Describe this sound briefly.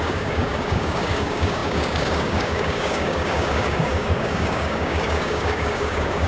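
Wind buffeting the microphone.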